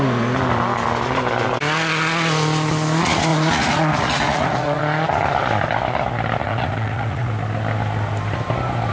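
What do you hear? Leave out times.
BMW E30 rally car's engine revving hard, pitch climbing and falling through gear changes as the car slides on a loose dirt stage, with tyre skidding.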